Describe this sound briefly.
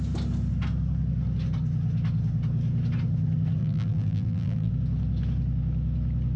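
A large diesel farm tractor engine running steadily and loudly.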